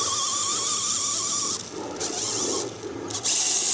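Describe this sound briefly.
Kyosho Ultima Pro RC buggy with a G-Force brushless motor driving on grass: a high electric motor whine with gear noise that rises and falls with the throttle.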